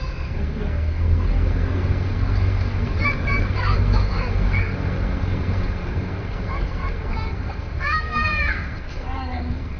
JinZhou Park, Taipei City - in the Park
Sitting in the park, Environmental sounds, Parents and kids, Binaural recordings, Zoom H4n+ Soundman OKM II
Taipei City, Taiwan, 8 February 2014